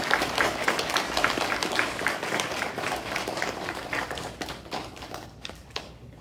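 Schoolchildren applauding, a dense patter of clapping that thins to scattered claps and dies away about six or six seconds in.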